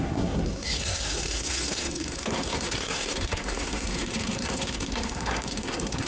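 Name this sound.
machine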